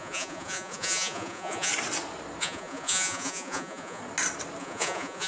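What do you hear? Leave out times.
A spoon stirring a thick brinjal-and-yogurt mash in a steel pan, with irregular short scrapes and clinks of the spoon against the metal.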